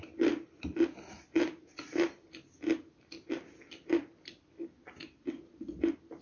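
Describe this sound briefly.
Dry chalk being bitten and chewed close to the microphone: a loud crunch at the bite.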